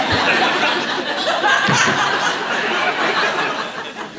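Studio audience laughing, swelling in at the start and fading away over the last second, with a couple of low thumps under it.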